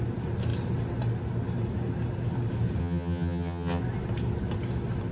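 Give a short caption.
Raw Cornish hens being handled and arranged by hand in a glass baking dish: faint wet handling sounds and a few light clicks, over a steady low hum.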